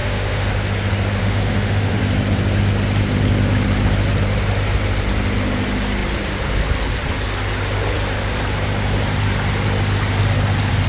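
Floodwater flowing steadily across and along a submerged road, a continuous rushing wash. A low steady hum sits underneath and fades about halfway through.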